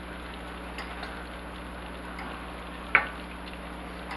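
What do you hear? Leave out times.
Wooden spoon stirring melting cheese and broth in a stainless steel saucepan.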